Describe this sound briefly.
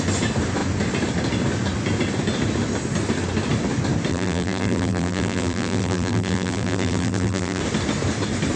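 Heavy loaded freight train of open gondola wagons rolling past close by: a steady, loud rolling noise of steel wheels on the rails.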